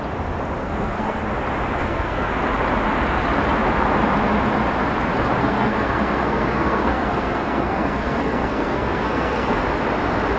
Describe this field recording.
Recorded during audio art workshops "Ucho Miasto" ("Ear City"):